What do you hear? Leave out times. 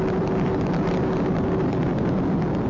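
Police cruiser's engine pulling hard at high speed, heard from inside the cabin over heavy road and wind noise.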